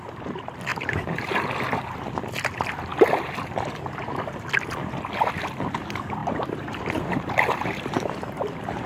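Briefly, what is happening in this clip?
Kayak paddle strokes dipping and splashing, with water lapping against the hull of an inflatable kayak in irregular splashes.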